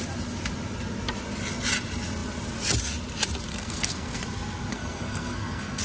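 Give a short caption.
Blue painter's tape being peeled off the rear window and a plastic bag crinkling.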